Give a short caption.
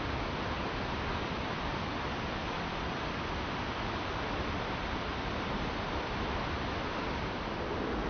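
Mountain creek rushing over rocks.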